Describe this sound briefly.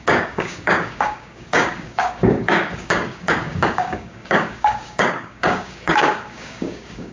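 Table-tennis rally.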